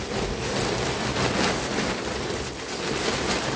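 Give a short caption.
Silk saree fabric rustling as it is handled and folded right against a clip-on microphone.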